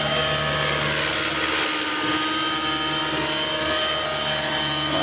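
Align T-Rex 600 nitro RC helicopter flying low, its two-stroke glow engine and rotor blades making a steady high-pitched whine that holds one pitch throughout.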